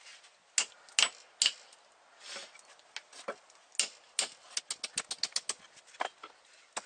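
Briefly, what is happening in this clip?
A hammer striking a steel sledgehammer head to drive it down onto its wooden handle: sharp metallic clanks in runs of several blows with short pauses between.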